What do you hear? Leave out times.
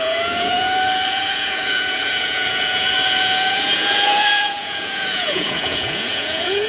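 Dryer-vent cleaning equipment running: a motor with a steady rushing noise.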